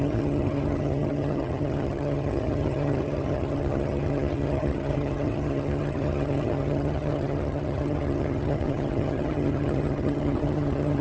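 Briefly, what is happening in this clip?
Speedboat engine running steadily under way: a loud, even hum with a strong held pitch.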